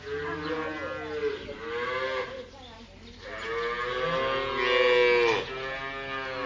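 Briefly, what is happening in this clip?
Cattle mooing.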